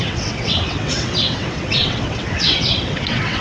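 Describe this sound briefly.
Small songbirds chirping.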